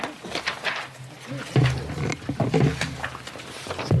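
Sheets of paper being handled and shuffled at a desk microphone: faint, irregular rustles and small knocks, a little louder in the middle.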